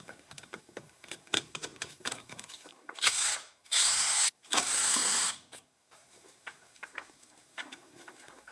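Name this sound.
cordless drill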